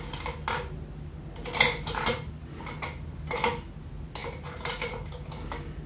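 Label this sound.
makeup containers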